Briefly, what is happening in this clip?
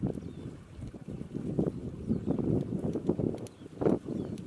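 Wind buffeting the microphone.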